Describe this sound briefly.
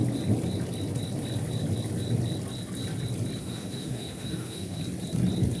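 Thunderstorm.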